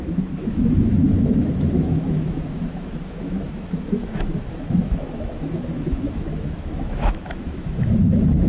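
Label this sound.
scuba bubbles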